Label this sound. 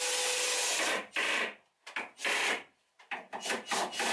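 cordless drill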